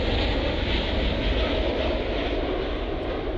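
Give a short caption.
Boeing 787 Dreamliner's jet engines at takeoff power on departure.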